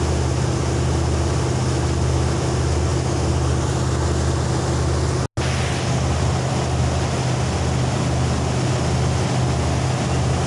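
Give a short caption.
Engine of a large wooden river taxi boat running steadily under way, a low drone with the rush of its churning wake alongside.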